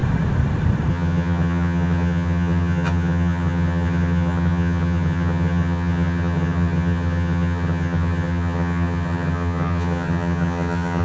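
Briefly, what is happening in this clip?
Steady low rumble of a car's tyres and engine heard from inside the cabin while driving on a snow-covered road.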